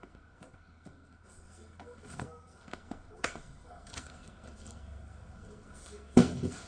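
Cardboard shipping case being handled after the boxes come out: scattered light knocks and rustles, then one sharp thump about six seconds in, the loudest sound.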